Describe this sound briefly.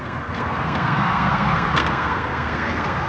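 Small clicks and taps of a screwdriver against the plastic base of a mini dome camera as its mounting screws are driven into a ceiling.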